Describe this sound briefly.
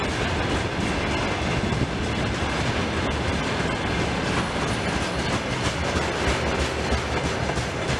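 Freight train of tank wagons rolling past, steel wheels clattering steadily over the rail joints.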